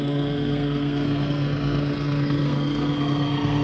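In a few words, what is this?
lawn mower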